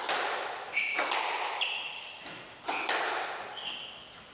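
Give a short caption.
Squash rally.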